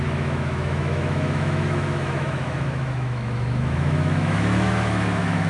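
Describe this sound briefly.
Airboat engine and propeller running steadily.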